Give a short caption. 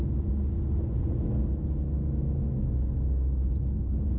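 Twin-turbo 5.8-litre V8 (an enlarged M156) of a GAD-built Mercedes E63 AMG coupe under way.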